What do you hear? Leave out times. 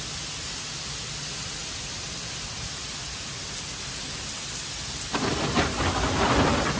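Heavy rain from a passing storm.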